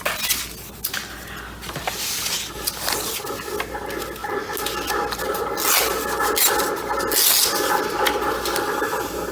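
Paper scraps being handled, torn and rubbed down onto a collage page: soft rustling and rubbing, with a few short sharp rips in the second half, the longest and loudest a little before the end.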